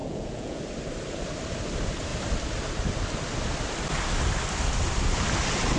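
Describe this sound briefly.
Large tropical waterfall, the first fall of the Grand Carbet river, rushing.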